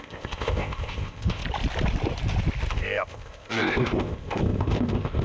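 Water splashing and irregular knocks and clatters as a hooked snapper is brought alongside a plastic kayak and landed in a net.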